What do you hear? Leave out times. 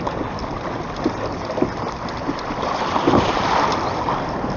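Steady rush and gurgle of seawater along the hull of a moving Hobie Revo pedal kayak out in small swell.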